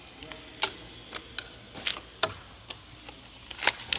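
Irregular sharp plastic clicks and light taps from a small white plastic wireless door-contact transmitter being handled and turned over in the hands, the loudest click near the end.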